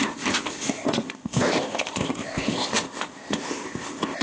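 Cardboard box being handled close to the microphone: an irregular string of clicks, scrapes and crackles.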